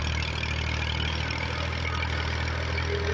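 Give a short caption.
A farm tractor's diesel engine runs with a steady low drone as it pulls a disc plough through dry soil.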